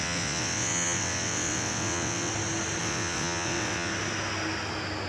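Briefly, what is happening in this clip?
A vehicle engine running steadily, a continuous low drone with a faint steady tone above it, under a steady high-pitched hiss.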